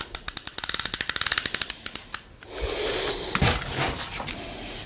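Roll-on double-sided adhesive tape runner clicking rapidly as it is drawn along a paper edge. A little over halfway in, paper sheets rustle and slide as they are handled, with one soft thump.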